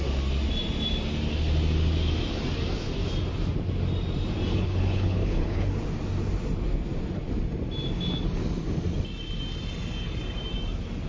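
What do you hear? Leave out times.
Bus engine running with a steady low rumble and road noise, heard from inside the bus cabin as it moves slowly.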